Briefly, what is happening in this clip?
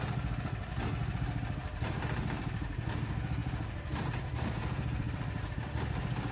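Honda GX200 single-cylinder petrol engine running steadily, driving the coconut-milk press's gearbox and screw while it is flushed with water, with a few knocks and clatters on top.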